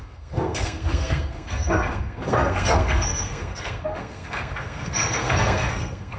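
Sectional garage door rolling open with its opener running: a low rumble with irregular rattles and clanks from the panels on the track, and a faint high squeal now and then.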